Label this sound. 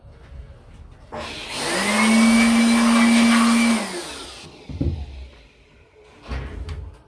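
air blower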